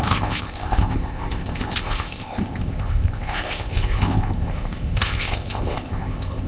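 Paddle strokes through river water from a small boat: the blade dips and pulls with small splashes and trickles, several short knocks and splashes scattered through, over a steady low rumble.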